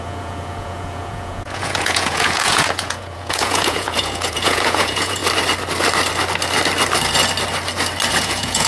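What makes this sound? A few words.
snack bag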